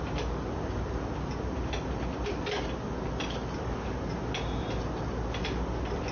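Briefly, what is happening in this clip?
Irregular light clicks and knocks of baby swing parts being handled and fitted during assembly.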